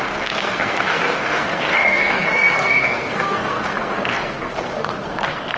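An audience of students applauding, swelling a little around two to three seconds in and thinning toward the end. A thin high tone lasts about a second in the middle.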